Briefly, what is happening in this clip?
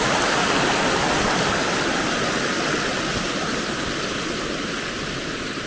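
Small brook flowing.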